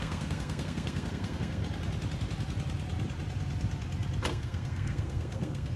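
Single-cylinder diesel engine of a walking tractor (Cambodian kor yon) chugging steadily under way, with one sharp click about four seconds in.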